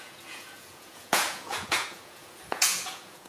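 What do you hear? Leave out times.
A baby macaque handling a wooden block and a stick on a concrete floor.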